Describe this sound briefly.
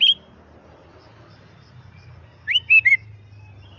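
Sooty-headed bulbul (kutilang) singing.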